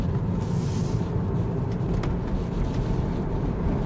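Road and tyre noise inside the cabin of a Tesla Model 3 driving at town speed, a steady low rumble with no engine sound from the electric drive. A brief hiss comes about a second in.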